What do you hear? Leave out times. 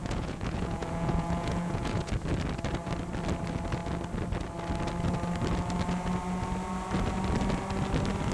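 In-cabin sound of a Mazda MX-5 Cup race car's four-cylinder engine at racing revs on a wet track.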